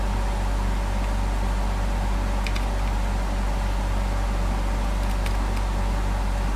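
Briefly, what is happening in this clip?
A steady low hum, with a few faint ticks.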